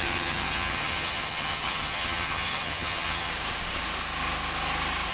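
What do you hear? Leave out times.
Walk-behind concrete saw running steadily, its engine driving a diamond blade through wet concrete slab in one continuous cut.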